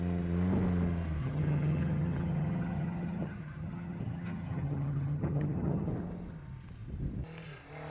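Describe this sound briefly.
Car engine revving hard under acceleration, its pitch climbing and dropping back several times.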